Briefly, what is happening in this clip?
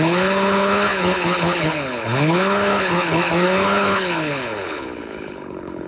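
Stihl MS 381 two-stroke chainsaw cutting angico preto hardwood into boards.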